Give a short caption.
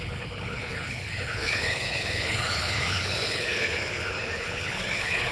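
Electric angle grinder fitted with a foam buffing pad, running continuously, its motor whine wavering up and down in pitch as the pad is pressed against a freshly painted scooter body panel to buff the cured urethane paint.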